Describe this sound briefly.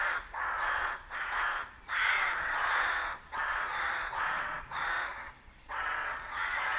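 A large flock of rooks cawing in a dense, overlapping chorus, typical of rooks gathering to roost.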